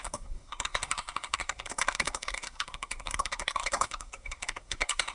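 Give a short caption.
Fast typing on a computer keyboard.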